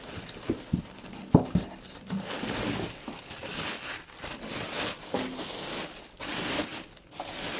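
Thin plastic bag crinkling and rustling as it is handled and pulled back off a heavy boxed unit, in many short bursts, with one sharp knock about a second in.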